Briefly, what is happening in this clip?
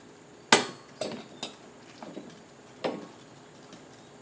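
Metal clicks and clinks of a Phillips screwdriver and screws working against a steel tool-rack bracket, screws being turned by hand into drywall anchors. Irregular scattered taps.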